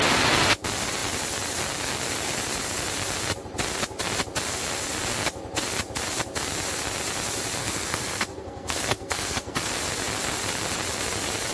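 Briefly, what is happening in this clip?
Kaeyong KZ112 chemical spray gun hissing steadily as compressed air atomizes the liquid into a fine mist.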